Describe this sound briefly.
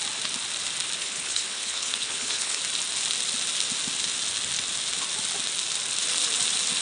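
Chicken burger patties sizzling as they fry in oil in a nonstick pan, a steady hiss that grows gradually louder, with a few light clicks of utensils against the pan.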